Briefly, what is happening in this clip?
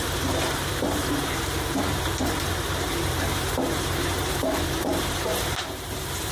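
Chopped shallots, dried red chillies and curry leaves sizzling in hot oil in a non-stick frying pan.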